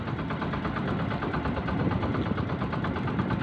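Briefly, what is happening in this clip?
Outrigger fishing boat's engine running steadily at an even, rapid beat.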